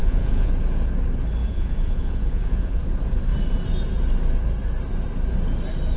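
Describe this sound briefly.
Car being driven, with a steady low engine and road rumble.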